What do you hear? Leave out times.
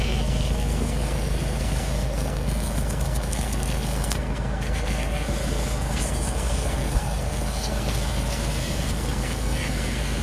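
Garden hose spray gun jetting water onto a mountain bike, over a steady low rumble.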